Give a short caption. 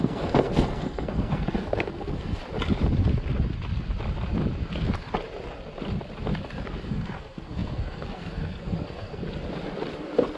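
Mountain bike rolling downhill over grassy, stony dirt, with the tyres rumbling and the bike knocking and rattling over bumps, under heavy wind noise on the microphone.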